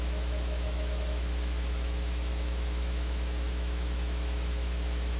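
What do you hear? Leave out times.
Steady electrical mains hum with hiss on the nest-box camera's sound line.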